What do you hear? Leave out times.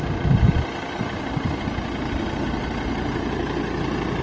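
Ford Endeavour's 3.2-litre five-cylinder diesel running steadily at low revs as the SUV crawls over a steep dirt off-road obstacle. A few short knocks can be heard now and then.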